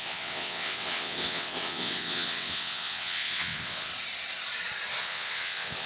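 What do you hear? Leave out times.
Kärcher handheld steam cleaner jetting steam: a steady, loud hiss with a few faint taps.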